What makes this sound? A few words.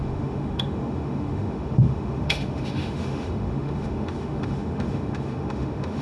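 paintbrush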